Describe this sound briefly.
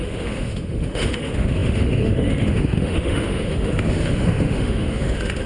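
Downhill mountain bike, a modified Marin Quake 7.3, rolling fast over a dirt and gravel trail: wind buffeting the helmet-camera microphone, with tyre and frame rattle.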